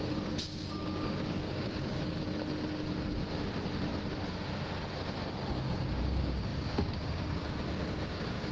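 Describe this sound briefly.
Heavy diesel machinery running steadily: an asphalt paver and the dump truck it is pushing along as the truck feeds asphalt into its hopper.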